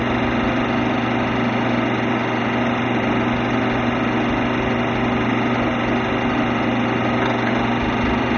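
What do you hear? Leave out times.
A steady mechanical hum with hiss, holding a few constant tones and never changing.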